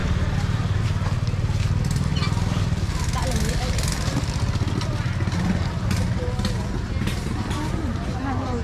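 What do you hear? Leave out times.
Busy street-market ambience: people talking, with scattered clicks and rustles, over a steady low rumble.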